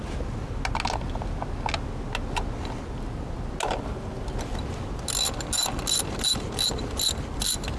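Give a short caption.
A 3/8-inch drive ratchet with a 10 mm socket clicking as the ignition-coil hold-down bolts are loosened: a few scattered clicks.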